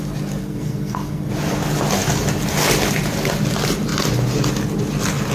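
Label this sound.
birch bark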